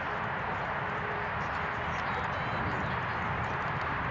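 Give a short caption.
Steady outdoor wash of noise at a soccer field with indistinct voices of players and spectators mixed in, no single sound standing out.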